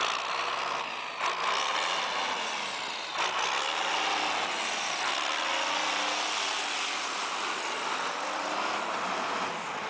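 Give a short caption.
1984 Ford 8210 tractor's six-cylinder diesel engine, fitted with a turbocharger from a Ford TW25, running under load as the tractor drives, its pitch rising and falling with the throttle.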